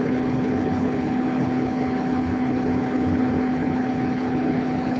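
A steady electric hum, with one constant low tone and a fainter higher one, over a soft even hiss.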